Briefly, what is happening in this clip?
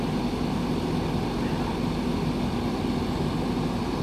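JCB 3DX backhoe loader's diesel engine running steadily while the backhoe arm is worked over the culvert pipe.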